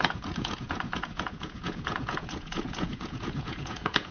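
Cheese grated on a handheld flat grater, a fast run of short rasping scrapes as the block is rubbed up and down the blade.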